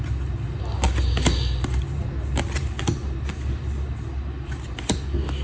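Topps baseball trading cards being flipped through by hand, each card slid off the front of the stack and tucked behind the others with light, irregular clicks and papery slides.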